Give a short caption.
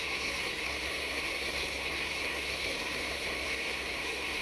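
Flex 3401 VRG forced-rotation dual-action polisher running steadily at speed setting 5, its foam pad working polish into car paint under light pressure.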